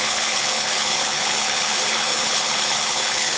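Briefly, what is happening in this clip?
Electric SDS rotary hammer drilling down into a concrete block with a long masonry bit, its motor and hammer action running steadily without a break.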